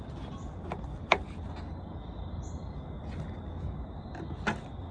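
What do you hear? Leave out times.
Kitchen knife cutting through the tough stem of a hen of the woods (maitake) mushroom.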